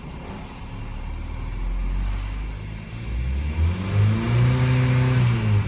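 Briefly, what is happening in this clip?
Skoda Rapid's 1.4 TSI (CZCA) four-cylinder turbocharged petrol engine, heard from inside the cabin. It idles.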